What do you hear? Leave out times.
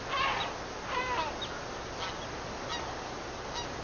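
A bird calling over and over, faint and distant.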